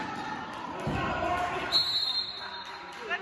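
A basketball bouncing and players moving on a gym floor, with spectators' voices. A little past halfway, a referee's whistle sounds for about a second, stopping play.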